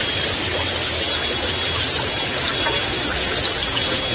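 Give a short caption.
Water of a small stream running steadily, an even, constant flow sound.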